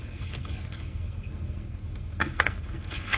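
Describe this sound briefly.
Hardcover picture book being opened and its pages handled on a wooden table.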